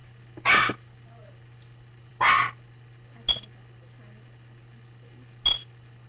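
A dog barking: two loud barks about two seconds apart, then two shorter, sharper yips. A faint steady low hum runs underneath.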